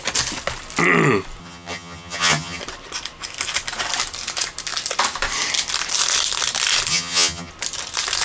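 Foil trading-card pack wrapper crinkling and tearing, with cards being handled, as baseball card packs are opened. About a second in there is one short, loud sound that falls in pitch.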